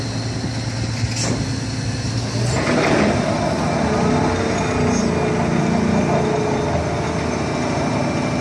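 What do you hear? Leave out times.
Doosan DX420 excavator's diesel engine running under hydraulic load as its boom is moved, the engine note shifting in pitch a few times.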